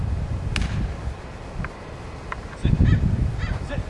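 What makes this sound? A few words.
golf club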